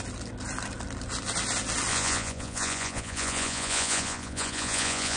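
Product packaging crinkling and rustling in the hands, with scattered small crackles and rips as it is pulled at.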